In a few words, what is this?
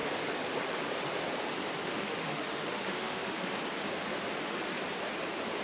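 rushing water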